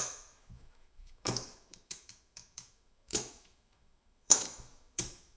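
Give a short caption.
Casino chips clacking together as they are picked up and stacked by hand while being counted: a series of sharp, irregular clicks with a brief ringing edge.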